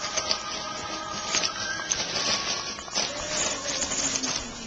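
Kittens scrabbling and pattering on a fabric cat tunnel: a series of light scratches and soft clicks as they move in and around it.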